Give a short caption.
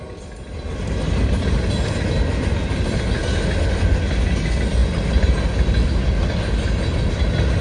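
EMD SD40 diesel locomotive's air horn blowing the grade-crossing signal.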